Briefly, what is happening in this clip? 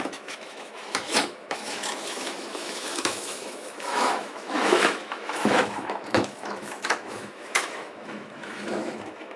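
Unboxing handling of a cardboard retail box and its packaging: a black plastic tray, cables and paper pulled out and set down, with frequent clicks, knocks and rustling.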